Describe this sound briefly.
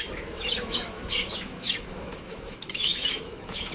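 A flock of budgerigars chirping and chattering in an aviary, with many quick high chirps that rise and fall in louder spells.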